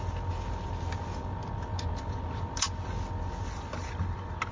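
Small clicks and handling noises from a GoPro chest-mount harness being strapped on and adjusted, with one sharp, loud click a little past the middle, over a steady low hum inside a car.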